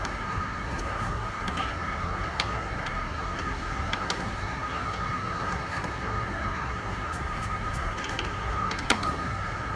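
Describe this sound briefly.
Scattered light clicks and taps of hands and tools working on wiring connectors in a car's engine bay, over a steady high-pitched hum.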